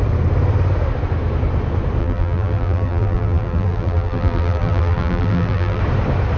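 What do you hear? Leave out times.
Steady, loud low rumble of road noise on a moving ride, with vehicle sound in it.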